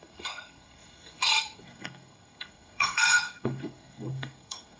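Cutlery clinking and scraping against a plate: two louder clatters about one and a half and three seconds in, with a few lighter taps between.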